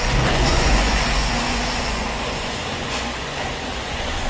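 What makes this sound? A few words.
rumble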